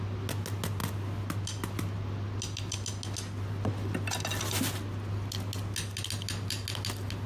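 Bamboo drinking straws being handled around a clay jar: light, irregular clicks and taps, bunched in quick runs, with a brief rustle of a plastic bag about halfway through.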